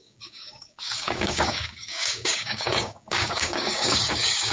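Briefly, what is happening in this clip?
Paper rustling and scraping with handling noise, in three short spells.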